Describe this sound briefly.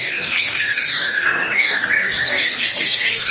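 White-rumped shamas singing without pause: a dense stream of varied phrases and fast trills, with several birds' songs overlapping.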